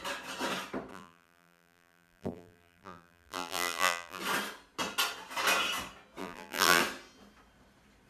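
Pots, lids and kitchen utensils clattering as they are handled. A short run of clatter comes first, then a lone knock, then a longer busy stretch of knocks and scrapes past the middle.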